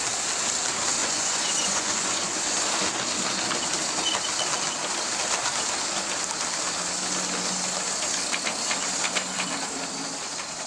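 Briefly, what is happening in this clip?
OO gauge model Class 22 diesel-hydraulic locomotive and coaches running on the layout's track: a steady motor whir and the hiss of wheels rolling on rail.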